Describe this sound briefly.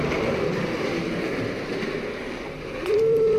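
Skateboard wheels rolling on concrete.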